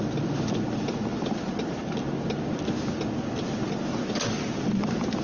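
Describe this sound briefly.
Car running at low speed, heard from inside the cabin.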